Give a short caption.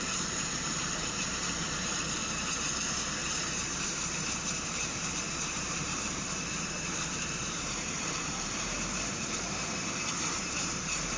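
Turbo Thrush agricultural aircraft's turboprop engine running at ground idle: a steady turbine whine over propeller and exhaust rumble, unchanging throughout.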